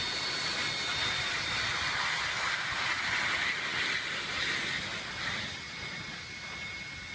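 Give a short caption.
Airliner jet engines running with a steady high whine over a rushing noise.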